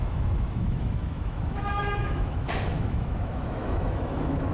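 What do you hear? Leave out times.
Manhattan street traffic: steady engine and tyre noise of cars moving along the avenue.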